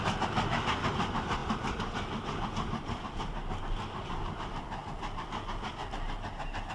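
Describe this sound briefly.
LMS 'Princess Royal' class 4-6-2 steam locomotive with a passenger train, working hard as it climbs a 1 in 146 gradient, its exhaust beating rapidly and evenly.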